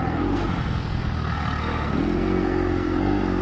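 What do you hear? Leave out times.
Dirt bike engine being ridden hard, its pitch rising and falling with throttle and gear changes.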